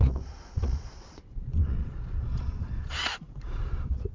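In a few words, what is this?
drill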